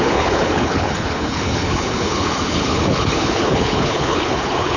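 GWR Class 150 Sprinter diesel multiple unit running slowly into the platform: a steady rumble of its underfloor diesel engines and wheels on the rails that gradually fades, with a few light clicks a little past the middle.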